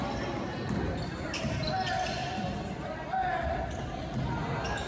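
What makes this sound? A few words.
basketball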